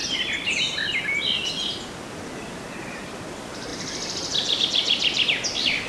Utena, Lithuania, soundscape with birdies
21 June 2012, 17:20